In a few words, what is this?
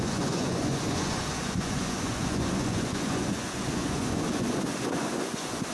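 wind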